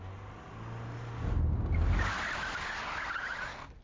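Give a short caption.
A car's engine running hard.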